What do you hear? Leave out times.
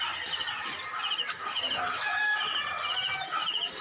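Backyard chickens clucking and calling.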